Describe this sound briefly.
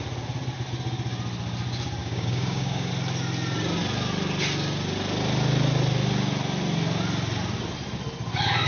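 A small engine running steadily.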